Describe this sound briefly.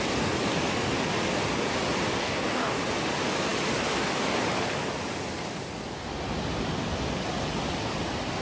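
Ocean surf breaking and washing up the beach: a steady rushing noise that swells and eases a little.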